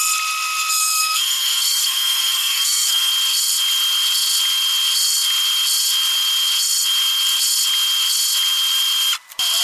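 Lathe screw-cutting a thread on a mild steel spindle, the lathe spindle turned by a hand crank. The threading tool gives a faint high scraping that pulses about once every three quarters of a second, over a steady thin whine.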